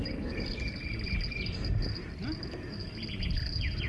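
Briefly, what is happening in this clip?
Small birds chirping and calling over a steady, high-pitched insect drone.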